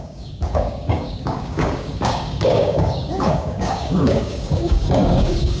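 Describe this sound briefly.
Friesian horses moving about in a stable: irregular hoof knocks and shuffling on the floor, with short horse sounds in between.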